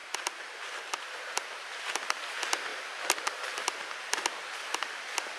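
Footsteps on a stony path covered with dry, crisp fallen leaves: a run of irregular small crackles and clicks.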